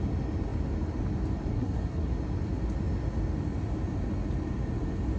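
Steady low rumble and rush of engine and airflow noise inside the cabin of an Airbus A321-231 on approach, with its IAE V2500 turbofans running and a faint steady whine over the roar.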